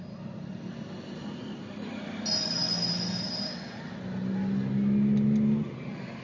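Road traffic going by: a high squeal lasts about a second near the middle, then a vehicle's steady low engine drone, the loudest sound, runs for about a second and a half before dropping away.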